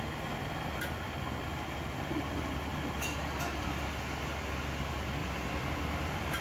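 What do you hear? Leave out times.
Steady rushing of a gas burner heating a metal tea pot, with about four sharp clinks of a metal ladle against the pot as the tea is stirred and ladled.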